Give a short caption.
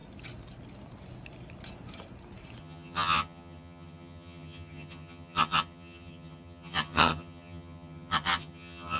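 Blue-and-gold macaws giving short calls, about nine in all, several in quick pairs, over a very quiet background.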